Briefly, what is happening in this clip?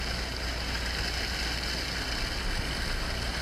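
Sportfishing boat's engine running with a steady low hum under an even rush of sea water along the hull.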